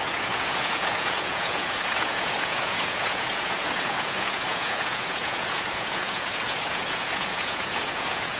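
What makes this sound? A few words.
rain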